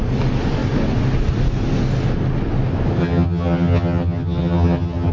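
Shopping cart rolling along a hard store floor: a steady rumbling rattle with scattered small knocks.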